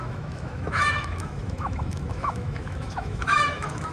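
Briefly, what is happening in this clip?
Farmyard poultry calling.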